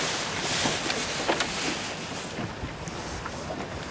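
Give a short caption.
Wind buffeting the microphone over choppy open water, with sea splash and rushing water throughout.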